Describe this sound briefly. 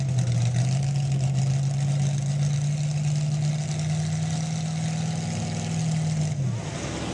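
A monster truck's large engine revving: a few quick up-and-down blips.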